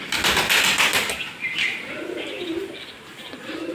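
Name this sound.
parakeet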